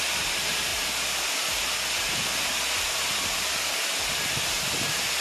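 Waterfall pouring into a lake: a steady rush of falling water, with some low rumble underneath.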